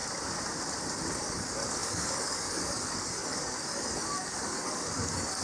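Steady rushing hiss of water spilling over the rocks into the enclosure pool, with faint voices in the background.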